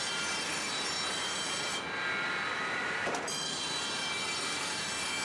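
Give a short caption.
Saw blade cutting through wooden boards, loud and continuous.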